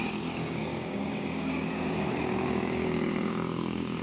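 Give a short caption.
Quarter midget race cars' small single-cylinder Briggs & Stratton Animal engines running on track. Their sound swells and fades several times as the cars come past and move away.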